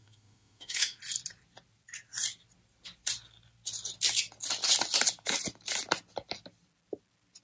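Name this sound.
toy wrapper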